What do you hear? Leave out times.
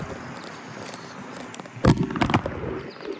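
Electric scooter riding over cracked asphalt: a low road rumble.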